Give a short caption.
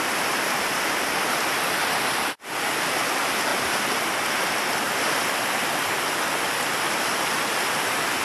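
Shallow river rushing steadily over rocks and small rapids.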